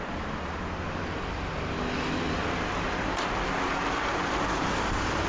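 Steady outdoor background noise with a low rumble, of the kind that distant road traffic and wind make, with one sharp click a little past halfway.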